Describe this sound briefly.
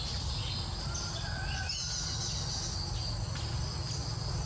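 Insects chirring steadily in a fast, pulsing high trill, over a low steady rumble, with a few faint short chirps here and there.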